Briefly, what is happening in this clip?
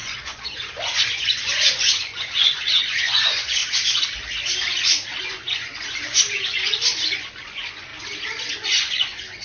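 Young green parakeet calling in a rapid, almost unbroken run of short high squawks.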